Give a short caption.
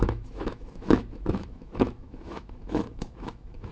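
Humidifier frost being crunched and chewed close to the microphone.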